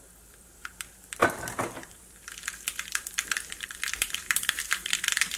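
Hot coconut oil in a small pan starting to sizzle, with sharp crackling pops that grow denser from about one and a half seconds in as the mustard seeds begin to splutter. A brief knock about a second in.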